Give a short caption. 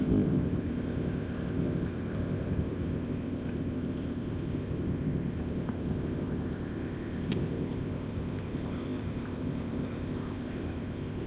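Diesel engines of heavy construction machinery (excavators and crawler cranes) running steadily, a continuous low rumble with a faint engine hum and no breaks.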